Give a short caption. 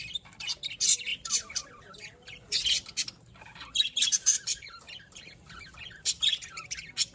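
Flock of budgerigars chattering: many short, sharp, high chirps and squawks overlapping in quick, irregular succession.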